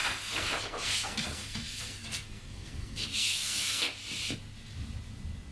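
Sheets of drawing paper rustling and sliding against each other as they are handled and leafed through, in several short bursts with a longer, louder rustle about three seconds in.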